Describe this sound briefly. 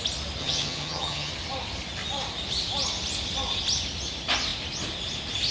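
Outdoor ambience: birds calling now and then over a steady low rumble, with a few sharp clicks.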